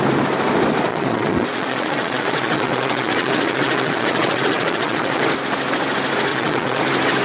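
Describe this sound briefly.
Loud, steady engine noise with a rapid, rhythmic chatter running through it.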